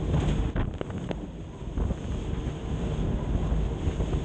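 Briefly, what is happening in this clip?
Wind buffeting the microphone and spray slapping against a jet ski's hull as it runs fast over choppy water, with the engine's steady drone underneath.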